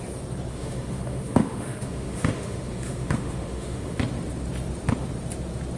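A basketball being dribbled on a concrete court: a sharp bounce about once a second, six in all, starting a little over half a second in.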